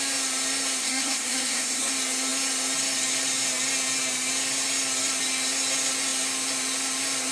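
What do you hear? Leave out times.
Handheld rotary tool with a small sanding drum running steadily at a high-pitched whine as it sands a curved groove into maple wood. The pitch wavers slightly when the drum is pressed into the wood.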